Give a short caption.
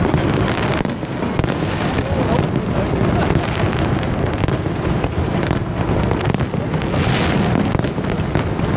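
Aerial fireworks display: a rapid, unbroken run of bangs and crackles from shells bursting overhead.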